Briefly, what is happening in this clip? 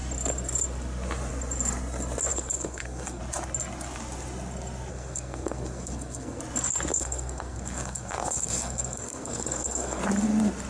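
Kittens batting at a feather wand cat toy on concrete: scattered light clicks, taps and rattles at irregular intervals.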